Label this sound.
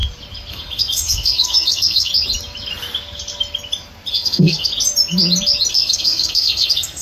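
bird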